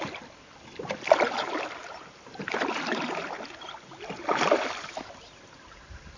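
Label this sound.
water splashing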